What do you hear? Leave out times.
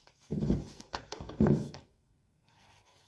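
Handling noise.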